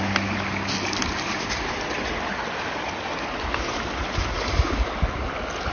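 Shallow creek water running steadily over rocks and stones, with a few faint clicks scattered through it.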